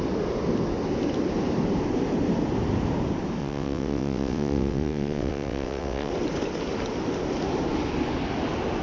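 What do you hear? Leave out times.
Ocean surf breaking and washing up the beach, with a steady low rumble of wind buffeting the microphone.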